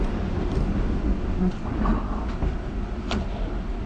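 Steady low rumble aboard a sailing catamaran working through a rough sea, with a few light clicks and scrapes of a spatula against a frying pan, the sharpest about three seconds in.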